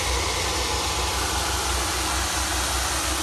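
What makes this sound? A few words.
water jetter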